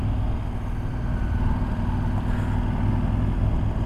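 KTM Super Adventure S motorcycle's V-twin engine running steadily with an even low hum.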